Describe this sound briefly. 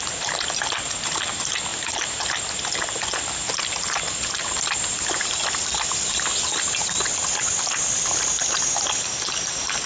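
A dog lapping and eating soup from a shallow bowl.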